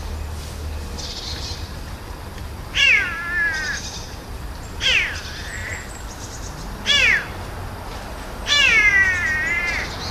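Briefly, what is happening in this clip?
Tiny kitten crying.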